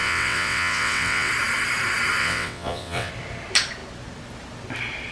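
Bathroom sink tap running in a steady hiss, turned off about two and a half seconds in. A few small clicks and knocks follow, then a shorter, fainter hiss near the end.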